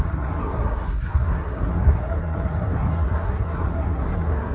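Jet airliner on final approach: a steady low engine rumble with a thin steady whine over it.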